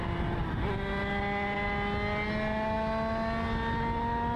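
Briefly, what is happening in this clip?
Kreidler 50cc two-stroke racing motorcycle at high revs, heard onboard over wind rush.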